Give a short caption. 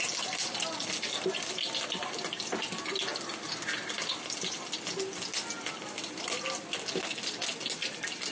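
Food frying in hot oil in the non-stick pot of an electric multi-cooker, with a dense, irregular crackling and popping.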